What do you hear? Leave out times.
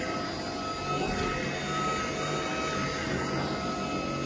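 Tineco A11 Hero cordless stick vacuum running steadily over a pile rug: an even hum with a thin high whine on top.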